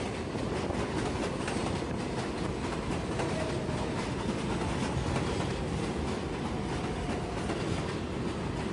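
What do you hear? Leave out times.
Subway train on an elevated steel line approaching and running in alongside the platform.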